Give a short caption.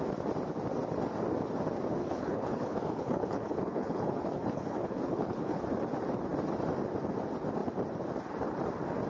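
Steady road noise of a car at highway speed: even tyre roar on concrete pavement mixed with wind rush.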